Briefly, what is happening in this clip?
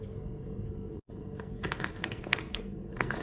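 Kitchen handling noises: a few light clicks.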